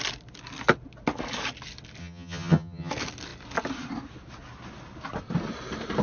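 Clear plastic bags of resin model-kit parts crinkling and rustling as they are handled and set down on a table, with scattered short knocks and taps.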